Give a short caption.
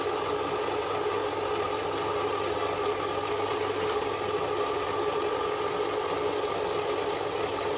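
Small bench metal lathe running at a steady speed, its motor and gearing giving a constant hum and whine.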